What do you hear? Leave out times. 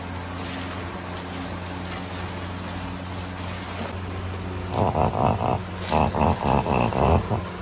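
A pug's quick, noisy nasal breathing close by.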